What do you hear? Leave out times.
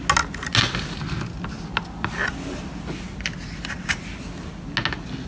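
Scattered light clicks and knocks of a spatula against a ceramic bowl of melted chocolate and of the bowl being handled and set on a table.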